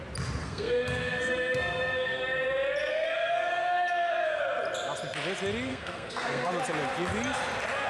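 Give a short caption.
Basketball bouncing on a hardwood court, with short high sneaker squeaks, in a large echoing hall.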